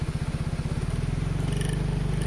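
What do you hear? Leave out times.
Yamaha Mio scooter's four-stroke single-cylinder engine running steadily while riding, its note shifting a few times.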